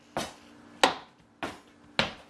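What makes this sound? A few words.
high heels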